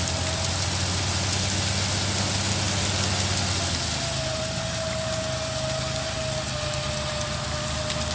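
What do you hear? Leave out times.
A Mercedes-Benz G-Class's engine running under load while its wheels churn in mud, heard as a steady low drone under a continuous crackling hiss.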